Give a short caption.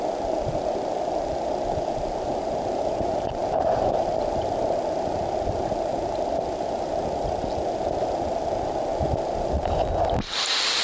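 River current heard underwater: a steady, muffled rush of flowing water with a few clicks and knocks.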